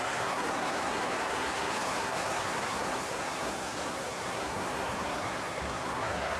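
Steady, even hiss with no distinct strokes or knocks.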